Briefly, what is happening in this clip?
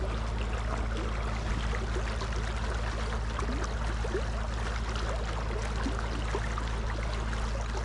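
River Tay flowing steadily, an even wash of running water with a few faint ticks.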